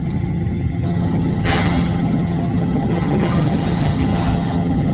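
Steady low hum of a supermarket, from refrigeration and ventilation, with brief crinkly rustles of a thin plastic produce bag a couple of times.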